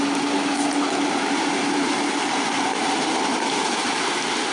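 Steady rushing background noise, an even hiss, with a faint low hum through about the first half.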